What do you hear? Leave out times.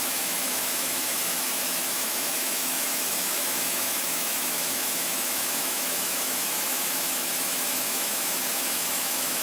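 CNC machining centre running a light finishing pass in copper with a 1 mm ball end mill at about 20,000 rpm: a steady hiss with a few faint steady tones beneath it, unchanging throughout.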